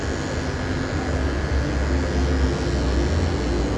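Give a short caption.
Electric hair clippers running with a steady buzz while trimming the hair at the back of the neck.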